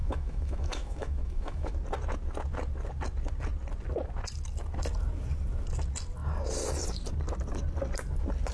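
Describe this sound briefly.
Close-miked chewing and crunching of grilled skewered food, with a dense run of small wet clicks and crackles.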